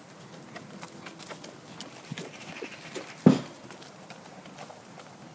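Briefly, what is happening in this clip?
A horse trotting on a sand arena, its hoofbeats faint soft thuds.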